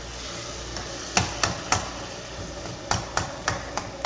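A metal cooking utensil stirring food in a frying pan and knocking sharply against it: three knocks, then after a pause a quicker run of five, about three a second. A faint steady sizzle of frying runs underneath.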